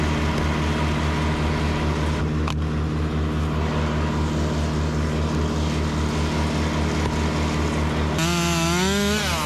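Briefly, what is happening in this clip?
Small petrol engine running steadily at constant speed.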